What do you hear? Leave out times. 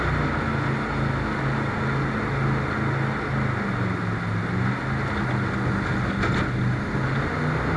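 Jet boat engine running at speed under a constant rush of water and wind.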